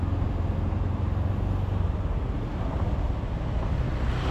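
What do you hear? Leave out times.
Honda scooter's small single-cylinder engine running as it rides at low speed through street traffic, with wind and road noise on the camera microphone.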